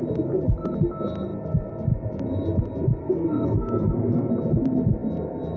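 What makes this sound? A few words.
heartbeat sound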